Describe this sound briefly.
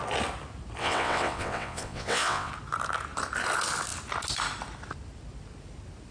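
Hands handle a zippered fabric pouch.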